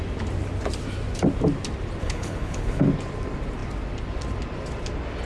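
Outdoor city ambience: a steady low hum of traffic, with scattered light clicks. A quick pair of short, loud low bumps comes about one and a half seconds in, and another single one about three seconds in.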